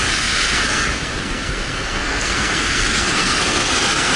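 Small sea waves breaking and washing up a sandy beach, the wash swelling louder near the end.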